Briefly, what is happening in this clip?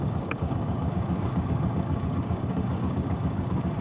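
Small fishing boat's engine running steadily at an even speed, with no change in pitch.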